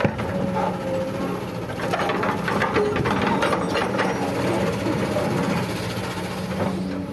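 Hydraulic excavator's diesel engine running under load, with a steady hydraulic whine, as the bucket digs into rocky soil. Stones and dirt clatter and scrape against the steel bucket, most thickly from about one and a half to three and a half seconds in as the load is dumped.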